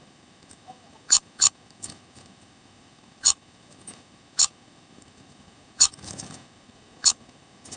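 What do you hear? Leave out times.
Sparse, sharp clicks of a computer mouse and keyboard used to edit text: about seven distinct clicks at irregular intervals, with a few fainter ones between.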